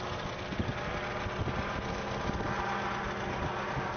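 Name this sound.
microlight aircraft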